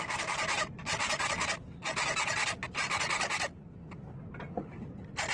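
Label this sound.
file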